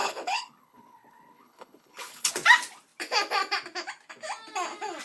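A toddler laughing loudly in bursts while splashing the bathwater, with a short pause in the laughter about half a second in.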